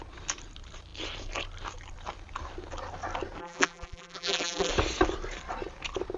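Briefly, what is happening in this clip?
A person chewing a mouthful of pork and greens close to the microphone, with many irregular crunches and wet mouth clicks.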